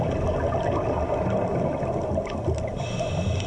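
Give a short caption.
Scuba breathing through a regulator underwater.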